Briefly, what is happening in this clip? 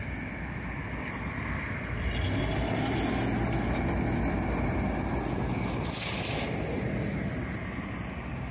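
GE ES44AC diesel-electric locomotive running with a steady low rumble.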